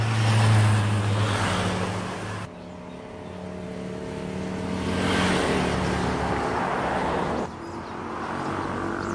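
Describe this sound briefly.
Motorcycle engines revving and passing at speed, the pitch rising and falling through the gears.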